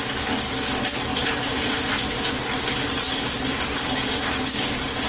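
Steady background hiss, with a few faint soft ticks and rustles as fingers smooth leave-in conditioner through a stretched section of hair.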